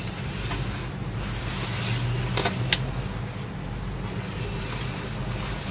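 Handling noise as a packaged fabric cargo organizer in a cardboard sleeve is gripped and turned by hand: rubbing and rustling over a steady low rumble, with two sharp taps about two and a half seconds in.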